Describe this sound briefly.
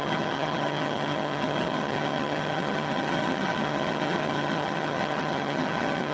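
Helicopter in flight, heard from inside the cabin: a steady drone of engine and rotor with a constant high whine, unchanging throughout.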